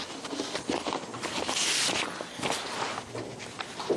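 A stack of paper sheets being leafed through and shuffled: rustling with scattered small clicks and knocks, and a louder rustle about two seconds in.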